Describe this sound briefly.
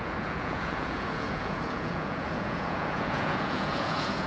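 Airbus A380's four jet engines at takeoff thrust during the takeoff roll.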